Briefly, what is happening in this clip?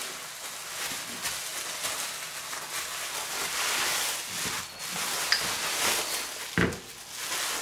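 A cardboard box being unpacked by hand: foam packing cubes and bubble wrap rustling and crinkling, with scattered knocks of the box and parts on the table.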